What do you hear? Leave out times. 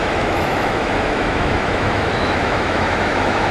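Steady outdoor rushing noise of breaking surf and wind across the microphone, even in level throughout.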